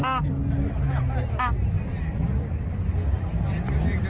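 Brass bulb horn squeezed twice: two short, bright honks about a second and a half apart, over crowd chatter and a low steady rumble.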